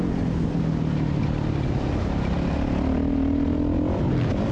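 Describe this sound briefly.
Motocross bike engine under hard riding, revving up and dropping back again and again as the rider accelerates, shifts and backs off around the dirt track.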